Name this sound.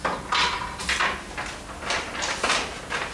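handling noise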